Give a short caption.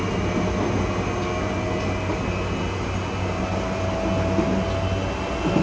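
Running sound of a JR E235-1000 series electric train: the Mitsubishi full-SiC VVVF inverter and traction motors whine, rising slowly in pitch as the train gathers speed.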